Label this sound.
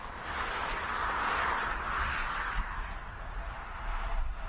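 car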